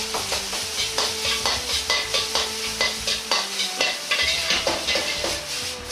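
Metal ladle scraping and clacking against a wok as rice is stir-fried, over a steady sizzle of frying. The clacks come in a quick, uneven run, and a louder rush of sizzle comes near the end.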